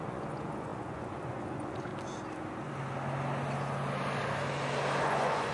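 A car passing on the adjacent road, its tyre and engine noise swelling to a peak near the end and then fading, over a steady hum of road traffic.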